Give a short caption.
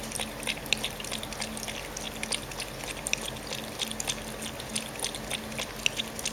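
Cat lapping water from a pet drinking fountain.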